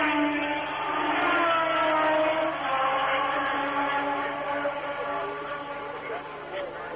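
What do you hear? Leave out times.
1976 Formula One cars racing past at full speed, one after another.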